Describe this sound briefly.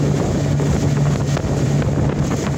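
A 1991 Johnson 20 hp two-stroke tiller outboard running steadily at full speed, pushing a 14-foot aluminum boat. Its even drone sits under wind buffeting the microphone and water rushing past the hull.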